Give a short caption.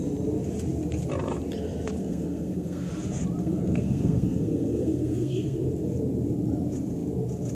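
Hens in nest boxes clucking now and then, faintly, with scattered light clicks, over a steady low rumble.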